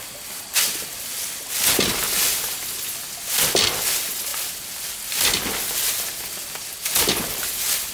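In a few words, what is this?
strikes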